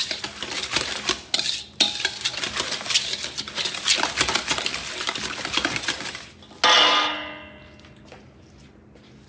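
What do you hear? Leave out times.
Wire whisk scraping and clicking fast against a stainless steel mixing bowl while beating a thick mayonnaise dressing.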